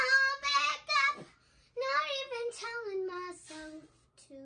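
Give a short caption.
A young girl singing wordless, wavering notes in several phrases with short breaks between them, starting with one long held note.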